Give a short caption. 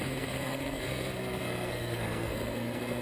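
Speedway midget car engine heard from on board, running hard around a dirt oval.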